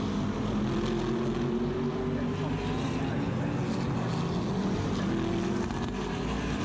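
GT race car engine running hard at high revs, with its pitch climbing slowly and then breaking and dropping about five and a half seconds in, as at a gear change or lift.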